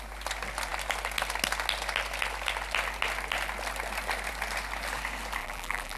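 Audience applause dying away, with a run of about eight sharp, evenly spaced claps close by, about three a second, in the middle.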